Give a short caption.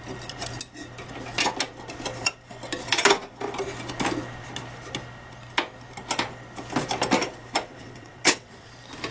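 Small metal clicks, clatters and rustles as a sheet-metal bracket and its wires and push-on connectors are handled and fitted back in place inside an opened microwave oven, over a steady low hum.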